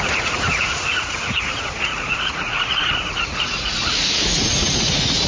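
Many small birds chirping at once in quick, overlapping calls. About four seconds in it turns into the higher, denser twittering of a large flock of red-billed queleas.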